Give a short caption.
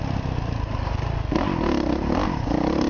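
Motocross dirt bike engine revving up and falling back again and again as the rider accelerates, shifts and rolls off between track sections. A steady rushing noise runs underneath.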